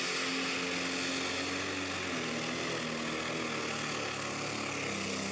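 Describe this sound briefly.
Pro Stock pulling tractor's turbocharged diesel engine running at full power under load while pulling a sled, with a high turbo whistle over the engine note.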